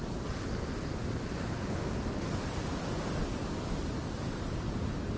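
Ocean surf breaking and washing up the beach in a steady rush, with wind on the microphone adding a low rumble.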